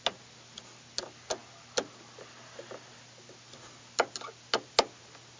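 Allen key clicking against a chainsaw-mount clamp as the clamp is tightened by hand: a string of sharp, irregularly spaced clicks.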